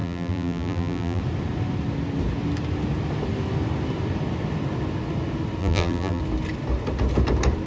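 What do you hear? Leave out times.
Diesel engine of a Western Star rear-loader garbage truck, roaring at raised revs to drive the Pak Mor packer's hydraulics through a compaction cycle.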